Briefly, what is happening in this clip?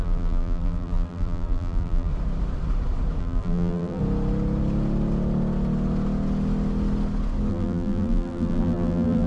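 A 2021 Ford Mustang Mach 1's 5.0-litre V8, heard from inside the cabin at full track pace.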